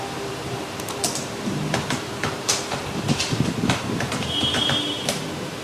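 Computer keyboard typing: irregular, scattered keystrokes over a steady low hum.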